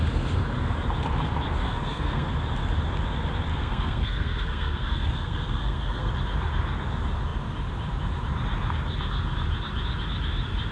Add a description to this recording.
in the night, fro concert in he rice fields - in the distance an ambulance passing by - cars on the street, international city scapes - topographic field recording